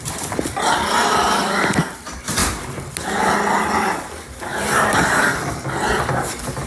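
A dog growling in four rough bursts of about a second each, with a few sharp taps in between.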